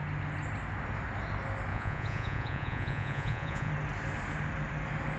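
Steady hum of nearby highway traffic: an even wash of tyre and engine noise with a low drone underneath, nothing starting or stopping.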